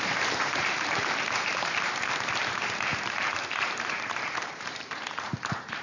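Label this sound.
applause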